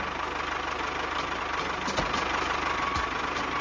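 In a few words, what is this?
tractor engine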